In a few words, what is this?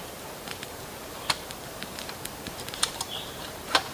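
campfire, cookware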